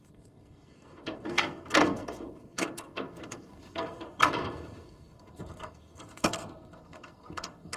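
Ratchet spanner tightening a bolt on an aluminium solar mounting rail to fix the earth cable: irregular metallic clicks and clinks, a few louder ones in the middle.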